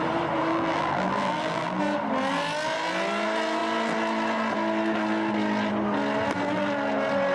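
Two drift cars, a Nissan 350Z and a purple S-chassis Nissan, sliding in tandem with their engines revving hard, the engine notes rising and falling against each other as the drivers work the throttle, over the squeal of tyres spinning and sliding.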